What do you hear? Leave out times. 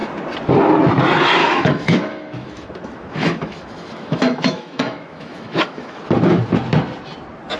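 Objects being handled by hand: irregular clicks and knocks throughout.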